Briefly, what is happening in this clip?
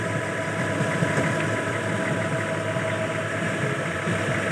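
Nissan forklift engine idling steadily.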